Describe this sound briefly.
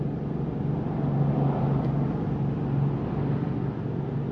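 Vehicle engine idling: a steady low hum with a light noise haze above it.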